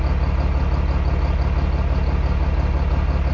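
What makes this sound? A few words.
engine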